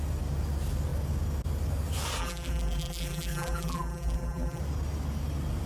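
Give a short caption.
Semi-truck's diesel engine running with a steady low rumble.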